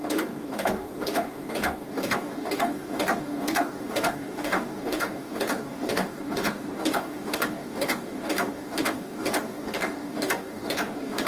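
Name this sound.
tabbing machine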